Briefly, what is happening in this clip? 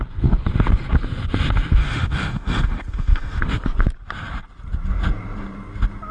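Wind buffeting the microphone of a camera on a moving jet ski, with irregular thumps as the craft slaps over the chop and its engine rumbling underneath.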